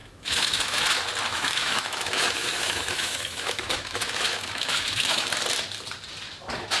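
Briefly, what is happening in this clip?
A few caramel-coated nut pieces clicking into a plastic food-processor bowl.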